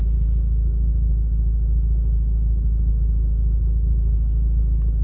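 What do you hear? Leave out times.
Mazda RX-8's rotary engine running steadily, heard from inside the cabin as a low rumble.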